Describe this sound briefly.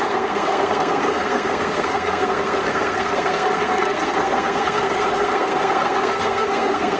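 Wood lathe running steadily with a constant motor hum.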